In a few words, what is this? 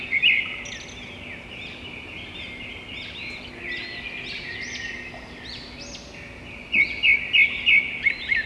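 forest chorus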